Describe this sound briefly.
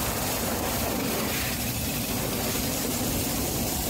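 Steady outdoor background noise.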